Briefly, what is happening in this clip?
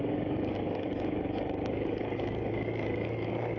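Motorcycle engine running steadily at low speed on a rough grassy trail, its pitch rising and falling a little with the throttle, with frequent rattling clicks from the bike over the bumps.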